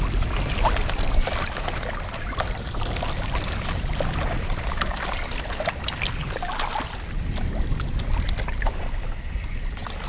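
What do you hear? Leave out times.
Water lapping and trickling against a kayak hull on open sea, over a low steady rumble, with scattered small clicks and knocks.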